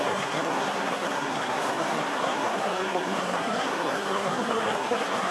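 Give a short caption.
Shallow mountain river rushing steadily over rocks.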